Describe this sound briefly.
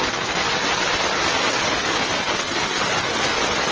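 Steady rain falling on standing floodwater, an even hiss throughout.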